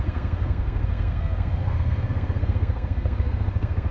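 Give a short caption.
Honda CRF250L's single-cylinder engine running at low speed with a steady, even chug as the motorcycle rolls slowly.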